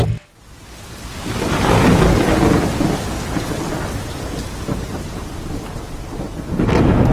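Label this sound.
thunderstorm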